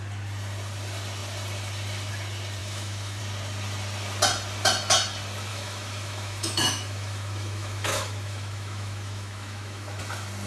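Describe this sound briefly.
Metal utensils clinking against pots and pans on a stove.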